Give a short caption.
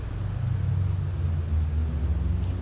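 Steady low rumble of road traffic.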